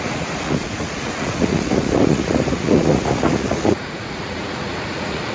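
Swollen river rushing over rocky rapids, a steady loud roar of water. Wind buffets the microphone in heavy gusts through the middle and stops abruptly about two-thirds of the way through.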